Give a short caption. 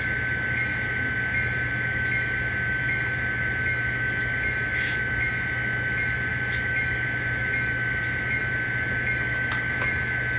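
Model train locomotives running slowly along the layout's track: a steady high whine over a low hum.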